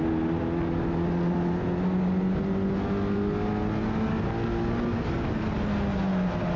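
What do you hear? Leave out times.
A 1300cc stock car's engine racing at a steady high pitch, heard from on board.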